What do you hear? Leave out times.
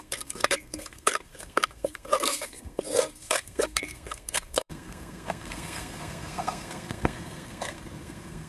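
Metal spoon stirring spice paste in an aluminium pot, clinking rapidly and repeatedly against the pot's sides.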